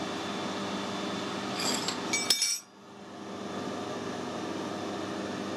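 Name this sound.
metal clinks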